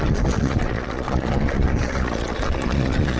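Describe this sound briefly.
Wind buffeting the camera microphone on a moving mountain bike, a loud uneven rumble, with scattered clicks and knocks from the bike rattling over rough trail.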